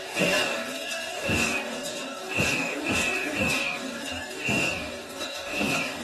Soundscapes > Other
surva dancing woman talking
Stereo field recording from the famous Surva folk festival in Pernik, Bulgaria. Captures the rhythmic sounds of Survakari (masked dancers) performing a traditional Bulgarian horo dance. The recording features jingling bells, footsteps, crowd ambience, and the deep, resonant beat of the tupan (a large traditional bass drum). A vibrant and energetic example of Bulgaria’s intangible cultural heritage. A woman talking in the end.
traditional, pernik, tupans, bulgarian, dance, bells, folk, horo